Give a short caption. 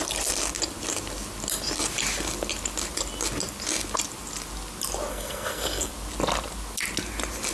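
Close-up biting and chewing of a crisp fried pastry with a red fruit filling: irregular sharp crunches of the crust between softer chewing.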